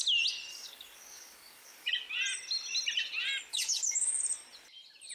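Small birds chirping and calling in several quick bursts of short high notes, with a few fast downward-sweeping whistles. The background hiss drops out suddenly about four and a half seconds in.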